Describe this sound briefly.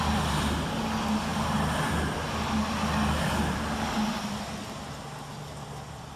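CrossCountry Class 220 Voyager diesel multiple unit passing through the station without stopping.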